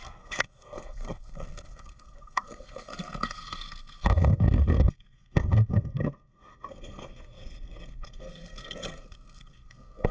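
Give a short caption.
Underwater sound heard through a submerged camera in murky canal water: scattered knocks, clicks and scraping.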